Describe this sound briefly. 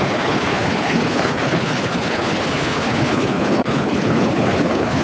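Pacific Ocean surf washing into the shallows.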